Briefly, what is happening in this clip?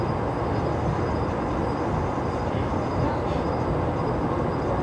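Steady low rumbling noise with no distinct events.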